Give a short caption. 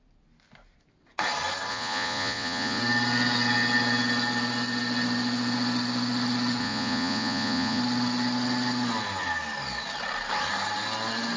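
Angle grinder with a 125 mm disc spinning inside an old enamel pot, shredding spruce twigs into needle meal.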